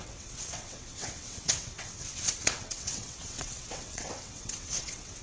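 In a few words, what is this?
dog paws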